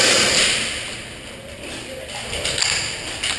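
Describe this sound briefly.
Airsoft gunfire.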